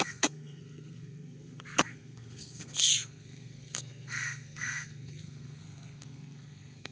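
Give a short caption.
Sharp clicks of game roosters pecking grain off a concrete floor.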